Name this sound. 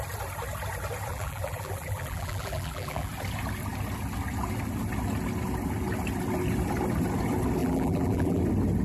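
creek water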